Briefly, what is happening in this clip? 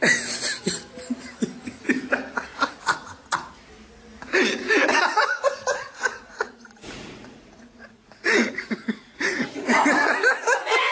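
People laughing in several bursts, with runs of short breathy pulses between them.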